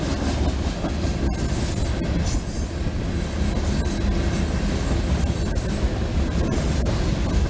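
Freight train hopper cars rolling past at close range: a steady heavy rumble of steel wheels on the rails with clacking over the rail joints. Brief high wheel squeals come through twice, a couple of seconds in and again near the end.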